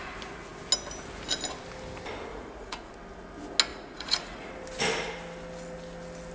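A few light metallic clicks and clinks as steel nuts are threaded by hand onto the studs of a bearing flange on a wheel loader's articulation joint. A faint steady hum comes in about four and a half seconds in.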